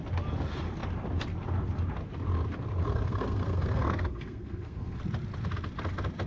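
Wind buffeting the microphone aboard a sailing yacht under way, a steady low rumble with scattered sharp clicks from the deck gear.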